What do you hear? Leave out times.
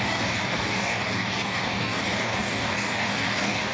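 Mealworm separating machine running steadily: the electric motor of the vibrating sieve and blower gives a constant low hum under an even rush of fan air.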